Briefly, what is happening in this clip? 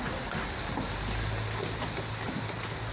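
Plastic squeegee working wet window-tint film against the inside of a minivan's rear glass.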